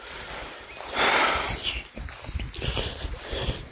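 Footsteps and rustling through wet grass, irregular soft thumps, with a short rush of noise a little after a second in.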